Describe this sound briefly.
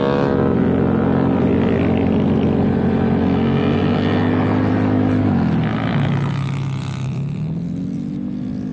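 Motorcycle engine running at low revs while being ridden slowly.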